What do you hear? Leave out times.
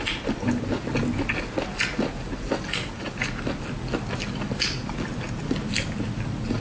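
Close-miked eating of spicy snails: sharp clicks of shells and a toothpick, and chewing.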